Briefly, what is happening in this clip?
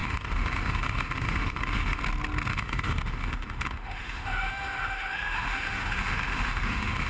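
BMW 135i's turbocharged straight-six pulling hard at track speed, heard inside the cabin over steady road and wind noise.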